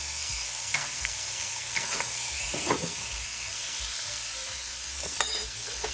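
Ribeye steaks sizzling steadily in foaming butter in a cast iron pan, with a few sharp clinks and scrapes of a metal spoon against the pan as the butter is basted over them, the loudest near the end.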